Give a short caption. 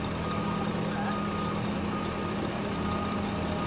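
Heavy truck engine running steadily at a construction site, with a vehicle's reversing alarm beeping at an even pace.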